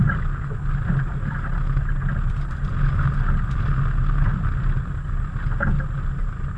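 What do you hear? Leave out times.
Steady wind and water noise aboard a small fishing boat on choppy water, with scattered short knocks and bumps.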